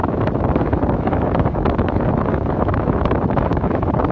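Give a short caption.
Arno Ultra Silence Force electric fan running, its airflow blowing on the microphone as a steady, loud rush of wind noise, with scattered faint clicks.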